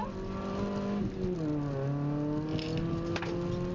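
Toyota Corolla's 1.6 L 4A-FE four-cylinder rally engine heard from inside the cabin, running hard under load. The revs drop about one and a half seconds in, then climb steadily as the car accelerates, with a single sharp click near the end.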